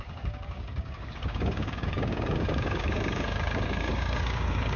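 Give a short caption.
Swaraj 744 FE tractor's three-cylinder diesel engine working hard under load, hauling a heavily loaded trolley through soft sand.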